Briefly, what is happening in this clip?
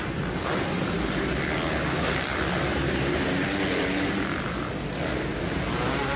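Several 450-class dirt bike engines racing around an indoor arenacross track, revving up and down over one another in the arena.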